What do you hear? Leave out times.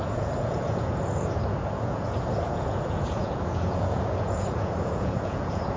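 Waterside outdoor ambience.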